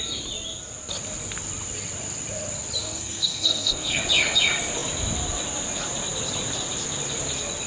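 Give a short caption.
Outdoor tropical ambience: a steady high-pitched insect drone.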